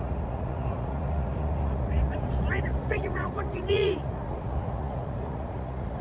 Port Wentworth, GA, USA - Georgia Welcome Center
The parking lot of a Georgia welcome center/rest stop. Cars, trucks, birds, and people can all be heard.
[Tascam Dr-100mkiii, on-board uni mics]
Georgia, United States, 28 December 2021, 12:29